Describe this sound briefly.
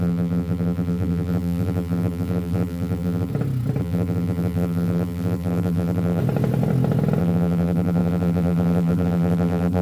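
Yamaha Jupiter 200cc single-cylinder four-stroke engine being blipped, about a dozen quick revs that rise and fall in quick succession.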